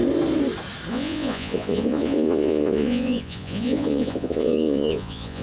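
Domestic pigeon cooing over and over, about one low rising-and-falling coo a second.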